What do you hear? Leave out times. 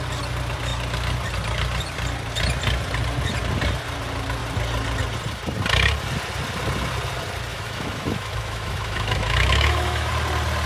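Diesel farm tractor engine running steadily under load as it pulls a disc harrow through the soil, growing louder as it comes closer.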